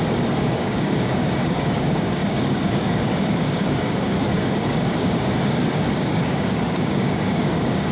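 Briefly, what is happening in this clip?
Steady cabin noise of an Embraer 190 on final approach: an even rumble of its General Electric CF34-10E turbofan engines and the rush of air past the fuselage, heard inside the cabin from a seat over the wing.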